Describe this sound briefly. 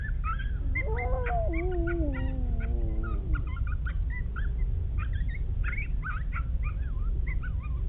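A group of coyotes yipping and howling. Rapid high yips and warbling calls run throughout.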